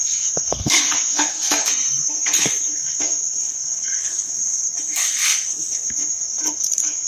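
Light clicks and taps of a screwdriver and hands working on screws in an open steel PC case, with a firmer knock about a second in. A steady high-pitched tone sounds behind it throughout.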